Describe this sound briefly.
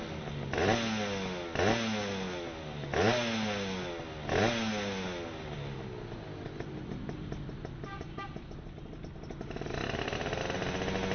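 Suzuki Satria 120 two-stroke single-cylinder engine breathing through an aftermarket CMS under-frame exhaust with ABRT20 silencer, revved on the stand.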